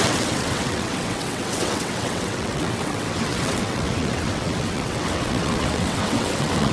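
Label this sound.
ocean surf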